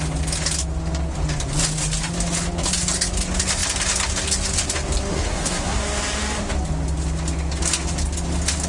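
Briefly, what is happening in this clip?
Car engine running steadily, heard from inside the cabin, over a constant crunch and rattle of gravel under the tyres on a loose gravel road.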